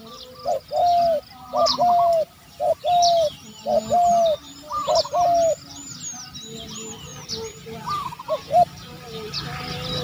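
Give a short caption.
A dove cooing in repeated bouts of short, curved coos. Thin, high chirps of small birds come in between.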